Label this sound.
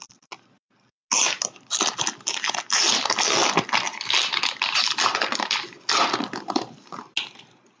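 card pack wrapper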